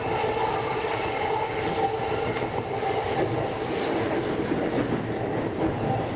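Chūō-Sōbu Line local commuter train running, heard from inside the leading car: a steady rumble of wheels on rail with a few held tones above it.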